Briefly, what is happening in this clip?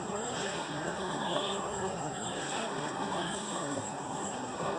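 Industrial machinery running steadily: a continuous mechanical noise with a constant hum underneath.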